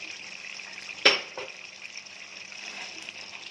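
Bread halwa of sugar syrup, fried bread and ghee bubbling and sizzling steadily in an aluminium kadai. About a second in, a utensil knocks sharply against the metal pan, followed by a smaller knock.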